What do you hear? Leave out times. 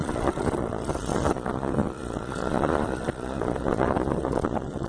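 Motorcycle engine running as the bike is ridden, mixed with wind noise on the microphone.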